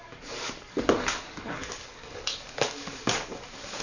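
Plastic shrink wrap crinkling and tearing as it is ripped off a trading-card box, in several sharp crackles, the loudest about a second in.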